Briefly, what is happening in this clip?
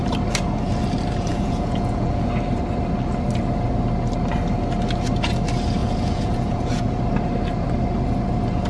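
Steady hum of a car idling, heard from inside its cabin, with a thin constant whine over a low rumble.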